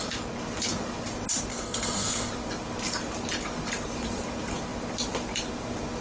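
Eating sounds at a table of raw mullet sashimi: scattered light clicks of chopsticks on dishes and wet smacks of chewing, with one sharper click about a second in.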